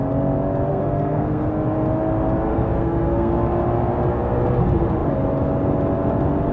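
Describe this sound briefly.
BMW M3 E46's S54 straight-six engine pulling hard at track speed, its pitch climbing slowly and steadily.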